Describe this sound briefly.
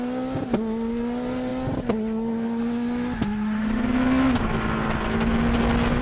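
Škoda Fabia S2000 rally car's two-litre four-cylinder engine at full stage pace, its revs climbing and dropping again and again with quick gear changes, with a few sharp cracks in the first part.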